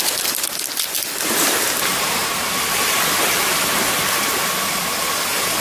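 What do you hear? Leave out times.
Surf washing on a sandy beach.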